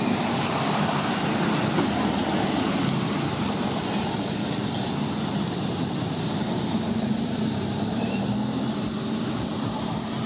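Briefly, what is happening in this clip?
Steady road traffic with vehicle engines running.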